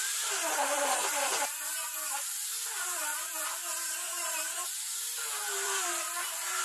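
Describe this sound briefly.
Handheld power sander with a spinning sanding disc working across a mulberry-wood slab.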